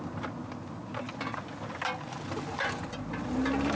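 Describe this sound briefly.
Fiat 500 engine breathing through a custom open intake and Magnaflow exhaust, accelerating hard with a growl, heard from inside the cabin.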